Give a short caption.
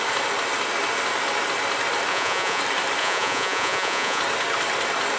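Small hot-air Stirling engine running steadily, its pistons and rod linkage knocking in a fast, even rhythm, over the steady hiss of the blowtorch that heats it.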